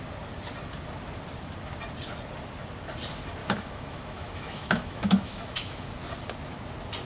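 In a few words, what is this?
rain drips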